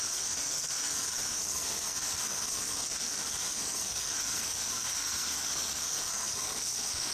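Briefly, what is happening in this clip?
Starq W3 1800W electric pressure washer spraying a high-pressure water jet onto a brick, giving a continuous, steady hiss of spray.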